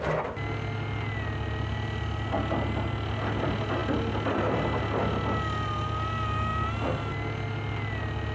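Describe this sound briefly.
Heavy construction machinery working on site: diesel excavator, rock drill rigs and dump trucks running with a steady low hum and a wavering high whine, broken by repeated sharp clanks and knocks. The sound changes abruptly several times.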